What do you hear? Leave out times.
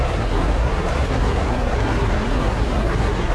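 Rocky forest stream rushing over boulders in small cascades: a steady, loud rush of water with a strong low rumble.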